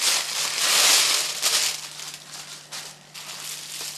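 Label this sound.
tissue paper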